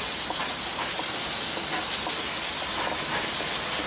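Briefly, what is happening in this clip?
Steady hiss of hot food cooking, with a few small clicks and crackles.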